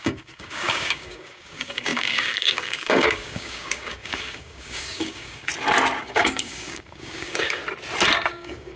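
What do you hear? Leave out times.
Handling noise of a 1930s Hoover 900 commercial upright vacuum, an all-metal machine, being turned over by its handle: a few sharp metal knocks and clanks spread through, with light rubbing and rattling in between.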